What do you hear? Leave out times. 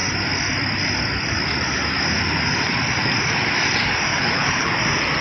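Steady high-pitched chorus of insects shrilling without a break, over a low background rumble.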